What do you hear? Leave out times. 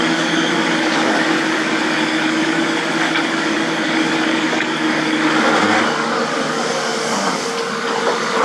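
Kobelco SK200 hydraulic excavator's diesel engine running steadily while it digs.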